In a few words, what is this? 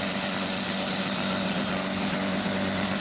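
tractor engine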